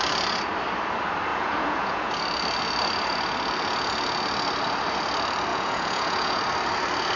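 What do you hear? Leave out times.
Steady city traffic din, an even wash of noise without distinct events.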